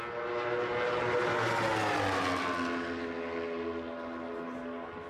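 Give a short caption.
Aprilia racing motorcycle at speed on the circuit straight.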